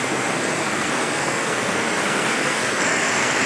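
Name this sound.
waterfall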